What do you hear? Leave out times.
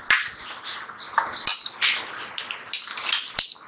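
Chopped fruit and sugar being tossed by hand in a glass bowl.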